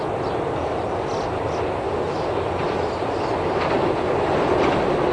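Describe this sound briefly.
Shinano Railway 115-series electric train approaching over a steel truss bridge.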